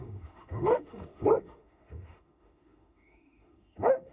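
Alaskan malamutes play-barking as they wrestle: a rough, scuffling stretch at first, then short barks, two close together about half a second in and one more near the end.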